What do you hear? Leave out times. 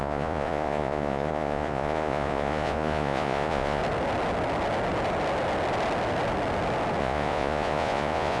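Motorcycle underway on the road: a loud, steady rush of engine and wind noise.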